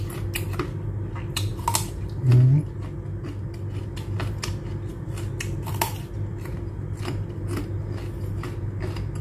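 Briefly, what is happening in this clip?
A person chewing crunchy food close to the microphone, including a raw carrot, with many sharp crisp crunches scattered through.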